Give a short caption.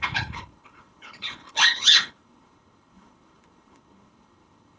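African grey parrot vocalising: clicky chatter.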